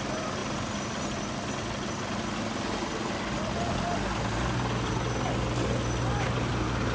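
Concrete mixer truck's diesel engine idling with a steady low hum, which grows louder and deeper about halfway through.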